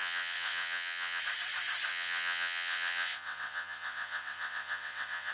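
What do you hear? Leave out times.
Sound of an HO-scale model steam locomotive.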